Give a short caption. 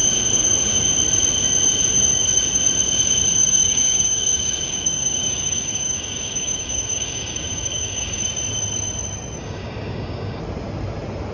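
Tohoku Shinkansen train pulling in to the platform and braking, with a steady high-pitched two-tone squeal from its brakes and wheels.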